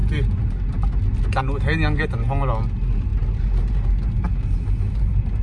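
Steady low rumble of a car's engine and tyres, heard from inside the cabin while driving, with a voice speaking briefly about one and a half seconds in.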